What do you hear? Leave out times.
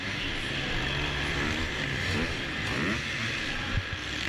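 Motocross bike's engine heard from on the bike, revving up and down hard through turns and straights while racing on a dirt track.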